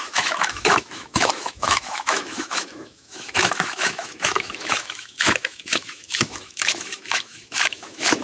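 Wet mangrove mud crackling, with many irregular sharp clicks and pops, several a second.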